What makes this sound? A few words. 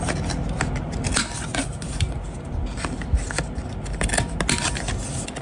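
corner punch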